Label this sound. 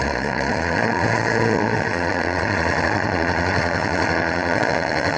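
tractor engine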